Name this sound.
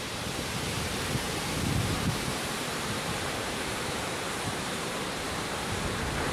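ocean waves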